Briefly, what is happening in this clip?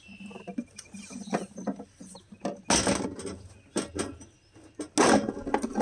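Black adhesive tape being handled and pressed onto a 3D-printed plastic box.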